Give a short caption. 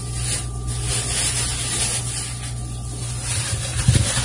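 Rustling, rubbing handling noise over a steady low hum.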